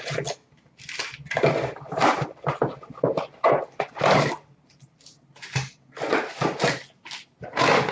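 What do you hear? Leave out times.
Cardboard trading-card box being opened and foil card packs pulled out and set down on a glass counter: a run of irregular rustles, crinkles and scrapes.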